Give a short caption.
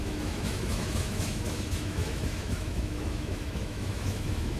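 Open-top coal cars of a CSX freight train rolling past: a steady rumble of steel wheels on rail.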